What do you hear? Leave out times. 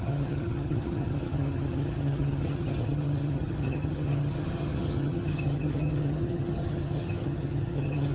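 KiHa52 diesel railcar heard from the driver's cab: its DMH17 diesel engines run under power with a steady drone over wheel and rail noise, with occasional clicks from the track.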